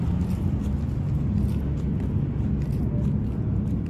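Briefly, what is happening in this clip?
Walking outdoors.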